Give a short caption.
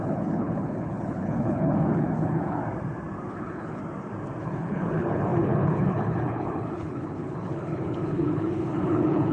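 Twin-engine jet airliner passing low overhead.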